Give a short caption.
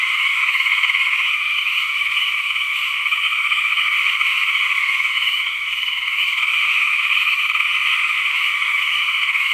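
A dense chorus of many frogs calling at once, steady and unbroken, in a higher and a lower band of calls.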